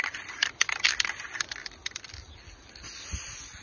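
Irregular crackling clicks for the first two seconds, then a short hiss of an aerosol can of Krylon UV archival varnish spraying for about a second near the end, with wind rumbling on the microphone.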